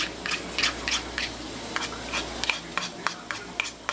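A metal serving spoon scraping and tapping against a metal pot and paper plates while food is dished out: a run of short scrapes and clicks, a few a second, coming quicker and sharper in the second half.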